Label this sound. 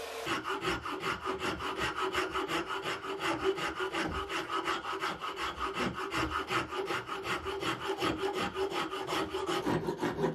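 rasp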